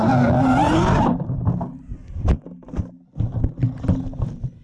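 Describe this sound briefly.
FPV quadcopter's brushless motors whining, the pitch rising and falling as it flies.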